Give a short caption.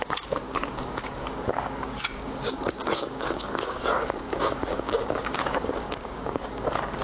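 Close-miked mouth sounds of a person biting into and chewing braised pork belly: a dense, steady run of small wet clicks, smacks and crunches.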